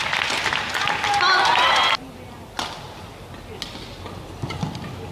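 Arena crowd clapping and cheering, with some voices, cut off abruptly about two seconds in. Then a quieter badminton rally follows: rackets strike the shuttlecock about once a second.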